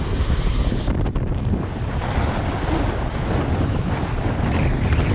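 Wind buffeting the microphone, with small waves washing up on the beach.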